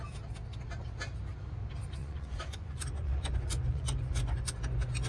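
Irregular light clicks and taps of tools at work on the engine, over a steady low hum that grows louder about three seconds in.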